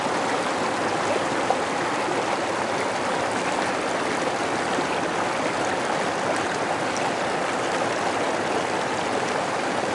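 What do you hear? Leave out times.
Steady rush of a river flowing over rocks.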